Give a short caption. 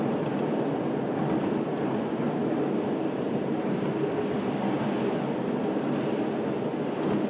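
The St. Louis Gateway Arch tram capsule climbing its track.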